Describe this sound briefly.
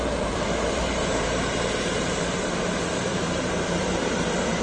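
Twin turboprop engines of a Let L-410 running steadily as the aircraft taxis out onto the runway.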